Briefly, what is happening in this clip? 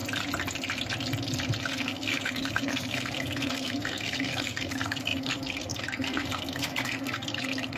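Oil sizzling and crackling steadily in a pan as frozen chicken rolls fry.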